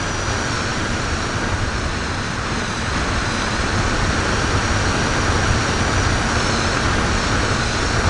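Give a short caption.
Onboard sound of a ParkZone T-28 radio-controlled plane in flight: loud wind rush and rumble over the strapped-on camera, with a thin, slightly wavering high whine from the electric motor and propeller.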